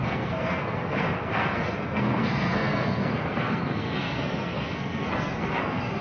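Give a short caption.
Intermodal freight train's container cars rolling past, a steady rumble of steel wheels on rail with clicks over rail joints and a faint thin wheel squeal.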